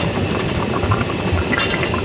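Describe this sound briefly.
Stew bubbling and simmering in a stainless steel pot, with light clinks now and then.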